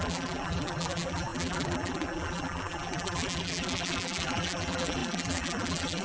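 Loud, steady rumble of many motorcycle engines running together.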